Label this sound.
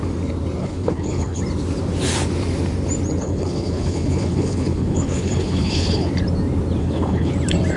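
bird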